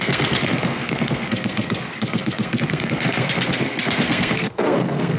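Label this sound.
gunfire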